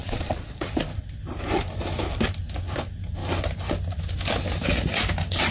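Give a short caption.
Cardboard box being opened by hand: tearing, scraping and rustling of the cardboard and packaging in irregular bursts.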